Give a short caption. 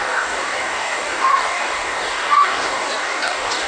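Small birds chirping, many short high calls scattered over a steady rushing background noise.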